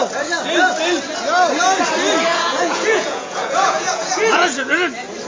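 Several people talking over one another at once, an unscripted babble of voices in a large room.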